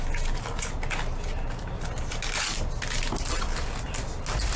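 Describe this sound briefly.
Clear plastic wrapping from trading card packs being torn open and crinkled, with irregular crackles and light clicks as cards and packs are handled.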